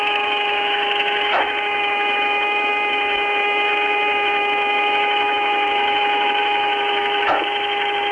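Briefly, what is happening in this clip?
Steady hum and hiss of the Apollo 10 lunar module's onboard voice recording on an open, silent intercom line. One mid-pitched tone with overtones holds unchanged throughout, broken by about seven sharp clicks at irregular moments.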